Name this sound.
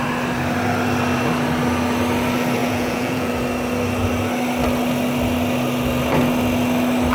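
robot vacuum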